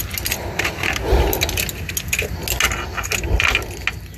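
A bunch of keys jangling in the hand, a string of scattered light clicks and chinks.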